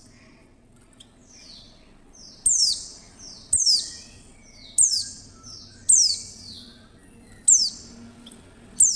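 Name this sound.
white-eye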